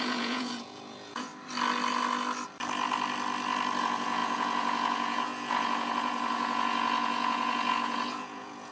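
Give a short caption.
Ryobi 405 mm scroll saw running and cutting a wooden board: a steady motor hum under the rasp of the reciprocating blade.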